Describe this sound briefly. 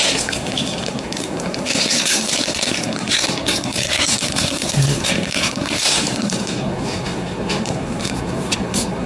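A trading-card pack wrapper being torn open and crinkled.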